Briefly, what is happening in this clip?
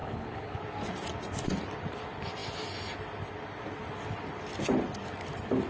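Wire pet cage knocking and rattling as a kitten moves inside it.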